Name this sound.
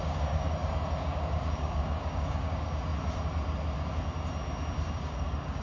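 freight train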